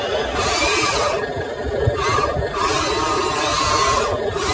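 Electric motors and gearing of a Huina radio-controlled excavator whirring as the boom, arm and bucket move, starting and stopping several times.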